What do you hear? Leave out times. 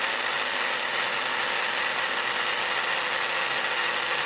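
Rommelsbacher EGK 200 blade coffee grinder's 200-watt motor running at a steady pitch.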